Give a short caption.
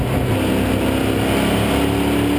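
Stock car engine at racing speed, heard from inside the cockpit of the #33 Chevy Monte Carlo Sportsman car.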